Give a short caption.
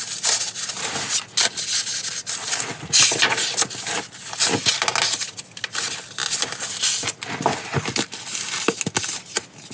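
Paper rustling and crinkling from a handmade junk journal as its pages are turned and small tucked-in paper cards are pulled out and unfolded: an irregular run of short scrapes and crackles.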